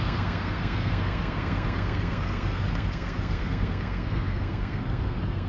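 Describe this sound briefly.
City street traffic on wet, slushy roads: a steady hiss of tyres on the wet pavement over a low rumble of engines.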